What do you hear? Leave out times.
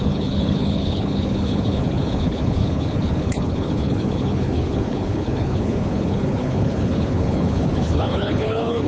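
Mobile crane's diesel engine and road noise heard from inside the cab while it drives at speed.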